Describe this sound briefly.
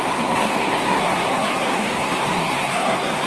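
Steady rush of running water, like a stream, even and unbroken throughout.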